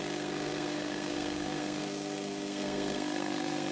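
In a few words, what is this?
Tesla coil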